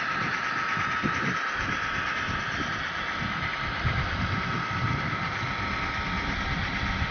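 N scale model train running along the track: a steady whine from the locomotive's small electric motor over a low, uneven rumble of wheels on rail.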